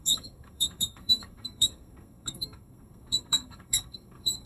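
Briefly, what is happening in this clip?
Marker squeaking on a glass lightboard as words are handwritten: many short, high squeaks, one per pen stroke, in quick clusters with brief pauses between letters.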